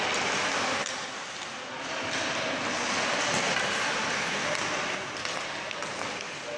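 Ice hockey skates scraping on the ice, with sticks clicking against pucks again and again during stickhandling drills.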